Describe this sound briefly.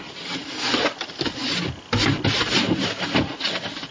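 Snow brush sweeping snow off a car windshield, heard from inside the car: bouts of gritty brushing and scraping on the glass, with occasional knocks and quiet pauses between strokes.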